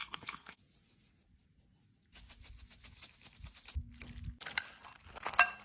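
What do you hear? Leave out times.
A metal ladle clinking and scraping against a pot and bowl while seafood boil is served. The clinks are sharp and irregular.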